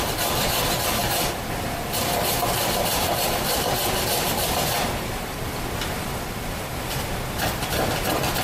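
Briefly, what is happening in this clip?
A vegetable being rubbed quickly back and forth over a hand grater: rapid, even scraping strokes.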